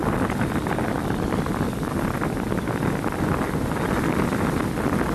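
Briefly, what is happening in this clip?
Steady road and wind noise of a vehicle driving along a paved road, a low rumble and rush that swells a little now and then.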